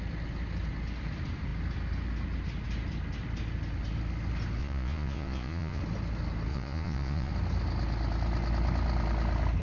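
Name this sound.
truck engine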